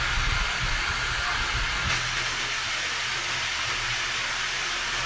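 High-speed rotary tool running with a sanding drum pressed against a rusted hand-drill handle, a steady hiss of abrasive grinding over the motor's hum. The grinding sound shifts abruptly about two seconds in.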